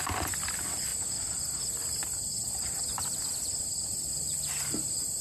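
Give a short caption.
Steady high chirring of field insects in the grass.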